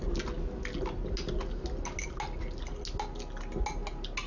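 Someone eating ramen: wet chewing sounds with a string of small, irregular clicks from a metal spoon and chopsticks on the thin aluminium (yangeun) pot lid used as a plate.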